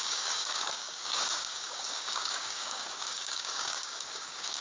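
Dry reed stalks rustling and crackling as they are pushed aside and brushed against at close range, a dense stream of small snaps and swishes.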